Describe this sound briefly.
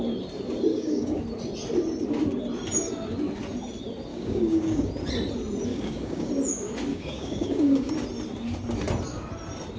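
A group of fancy pigeons, American fantails among them, cooing continuously in low, overlapping calls. Short faint high chirps sound over the cooing.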